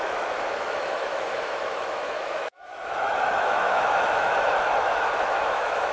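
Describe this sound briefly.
Steady crowd and ground ambience from a cricket match broadcast, an even hiss-like noise with no distinct voices.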